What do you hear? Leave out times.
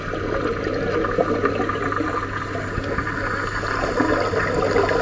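Underwater recording of scuba divers breathing through their regulators: exhaled air bubbling and gurgling, heard muffled underwater.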